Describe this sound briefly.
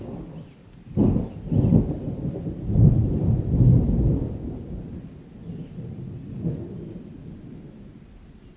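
A roll of thunder.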